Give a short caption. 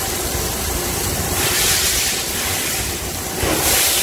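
CNC lathe running with its door open while the tool cuts a metal part under a flood of coolant.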